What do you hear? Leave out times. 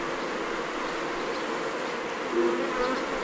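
Many honeybees buzzing as they fly in and out of a hive entrance.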